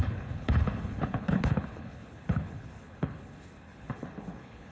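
Aerial firework shells bursting: a quick run of sharp bangs in the first two seconds, then single bangs spaced further apart.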